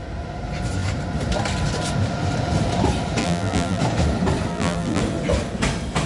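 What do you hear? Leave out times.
Deutsche Bahn class 101 electric locomotive hauling an Intercity train of coaches past at close range: steady rumble of wheels on rail with repeated sharp clicks over rail joints and points.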